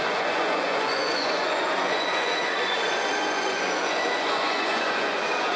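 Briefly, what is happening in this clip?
Steady running noise of a carousel turning, with voices of other riders mixed in.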